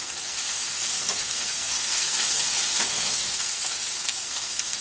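Chopped vegetables and green onion sizzling steadily in a frying pan, stirred with a wooden spoon that scrapes the pan now and then.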